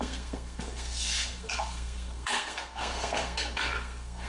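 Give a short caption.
Aluminium extrusions and metal fittings of a drill press table being handled and shifted: scattered metallic clicks and knocks with a few brief sliding scrapes. A steady low hum runs underneath.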